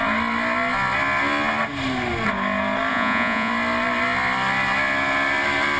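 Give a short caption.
Toyota 4A-GE 20-valve twin-cam four-cylinder engine of an AE82 Corolla driven hard, its revs climbing and dropping back several times through gear changes. Heard from outside at the front of the car, with steady road and wind noise underneath.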